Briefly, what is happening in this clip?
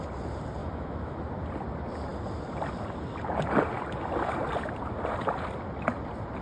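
River water running steadily past the bank.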